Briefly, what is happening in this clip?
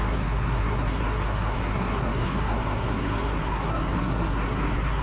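Street ambience: a steady low mechanical hum with a deep rumble beneath it, and people's voices in the background.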